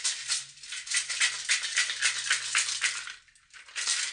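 Large hand-held sun rattle shaken briskly, its filling rattling in quick strokes of about five a second, with a short pause about three and a half seconds in.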